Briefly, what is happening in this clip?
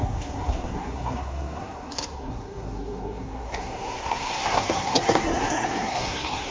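A car drives across the level crossing close by.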